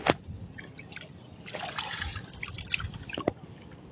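Shallow water trickling and dripping around a gill net being handled, with scattered small splashes and a few sharp clicks, two of them near the start.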